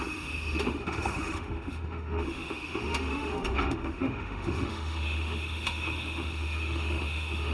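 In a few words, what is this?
vehicle engine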